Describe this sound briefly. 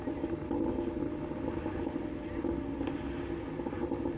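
Wind rushing over the camera microphone during a tandem paraglider flight.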